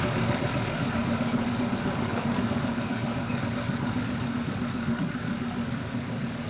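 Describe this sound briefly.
Small forest-railway diesel locomotive's engine running steadily as the train moves slowly, with a few faint clicks.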